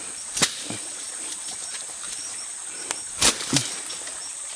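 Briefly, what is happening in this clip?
A blade chopping into a woody liana.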